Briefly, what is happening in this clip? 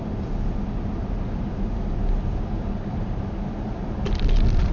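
Cabin noise of an Audi Q7's 3.0 TDI V6 diesel driving at town speed: a steady engine drone with tyre and road rumble. A few louder bumps come through.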